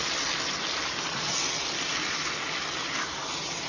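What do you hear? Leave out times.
Snow peas and beef stir-frying in a pan: a steady sizzle, with a few louder strokes as the food is tossed.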